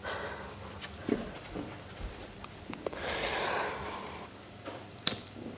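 A woman's breathing and sniffing over a low steady room hum, with one long breath out about three seconds in and a few short clicks later.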